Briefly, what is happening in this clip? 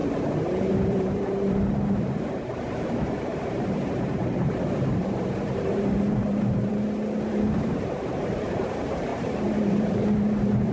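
Car engine and tyre and wind noise heard from inside the cabin while driving.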